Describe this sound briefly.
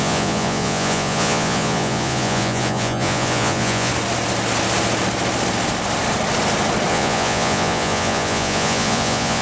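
Hot rod's engine running under way at cruising speed, heard from the open car with heavy wind and road noise.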